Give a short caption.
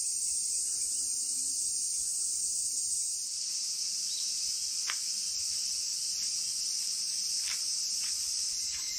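Cicadas shrilling in a dense, steady high-pitched chorus in summer woodland.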